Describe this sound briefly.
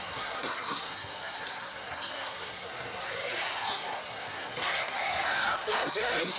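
Basketball dribbled on a hardwood court amid shouting voices and crowd chatter, all echoing in a large hall.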